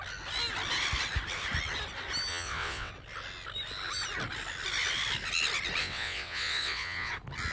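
A flock of red-billed gulls calling over one another: many short, high cries overlapping in a dense, continuous chorus.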